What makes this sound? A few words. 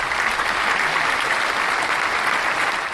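crowd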